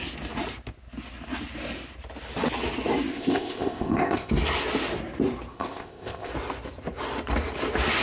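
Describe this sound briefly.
Corrugated cardboard laptop box being handled and opened by hand: irregular rustling and scraping of cardboard sliding against cardboard, with many sharp taps and clicks from flaps and edges.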